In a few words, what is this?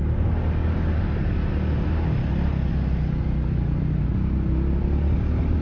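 motorcycle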